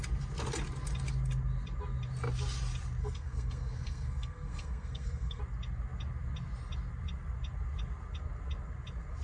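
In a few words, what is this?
hazard flasher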